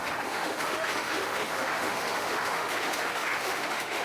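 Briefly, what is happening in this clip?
Audience applause.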